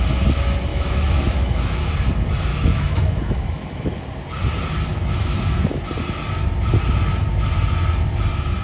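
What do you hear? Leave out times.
Melbourne trams at a street stop.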